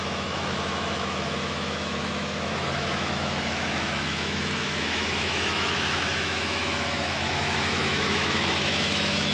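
New Holland 3630 tractor's diesel engine running steadily in a muddy sugarcane field, growing louder from about five and a half seconds in.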